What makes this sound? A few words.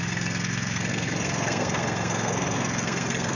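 boat engine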